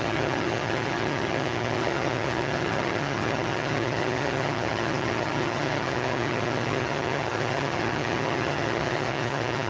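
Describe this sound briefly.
Loud, steady industrial drone of the machinery around an aluminium holding furnace on a continuous casting and rolling line, with a constant low hum and several steady tones.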